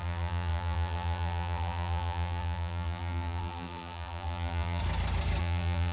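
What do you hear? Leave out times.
Air-cooled Volkswagen Transporter flat-four engine idling steadily, with a steady whine over the low drone. It grows louder and softer a few times.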